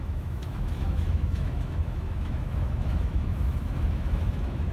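Low, steady rumble of an R46 New York City subway train approaching on elevated tracks.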